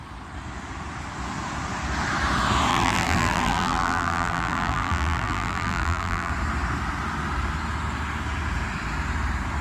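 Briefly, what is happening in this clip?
Road vehicle approaching and passing close by.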